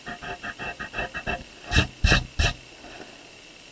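Pencil sketching on watercolor paper: a quick run of about a dozen short strokes, about six a second, then three louder, sharper strokes about two seconds in.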